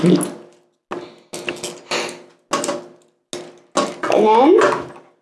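Plastic joints and parts of a Transformers Optimus Prime action figure clicking and creaking in several short bursts as it is twisted and folded by hand. The joints are a touch stiff. A child's voice mumbles at the start and again near the end.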